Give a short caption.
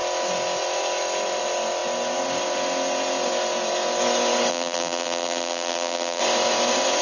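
Petrol engine of an old Toyota running steadily at raised revs while carbon cleaner is fed into it, with a steady high hiss over the engine note.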